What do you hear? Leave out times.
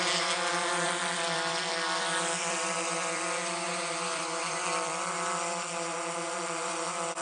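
Small quadcopter drone's propellers whining steadily as it hovers close by: a constant hum of several fixed tones over a rushing hiss, shifting slightly as the drone moves.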